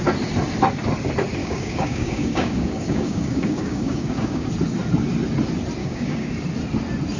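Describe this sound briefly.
Ivatt Class 2MT 2-6-2T steam tank locomotive and its train of carriages rolling slowly past: a steady rumble of wheels on rail with a hiss of steam.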